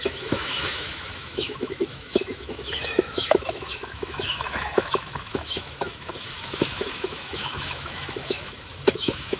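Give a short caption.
Metal ladle clinking and scraping against a clay pot as soup is scooped out, with brief splashes of broth as it is served into small clay bowls.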